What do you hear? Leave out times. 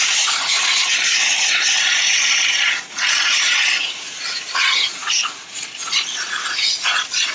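Ultimate Water Blaster garden-hose wand spraying a jet of water against a car's underbody, rinsing off degreaser and grime: a loud hiss of spray spattering off the metal and the ground.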